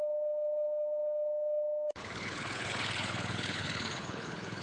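A steady single-tone censor beep, masking a phone number being read out; it cuts off abruptly about two seconds in, giving way to street traffic noise.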